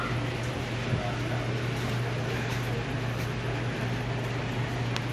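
Steady low hum over an even background noise: the room tone of a small supermarket aisle, with a faint short rising sound about half a second in.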